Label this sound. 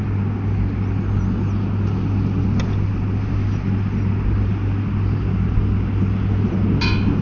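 hum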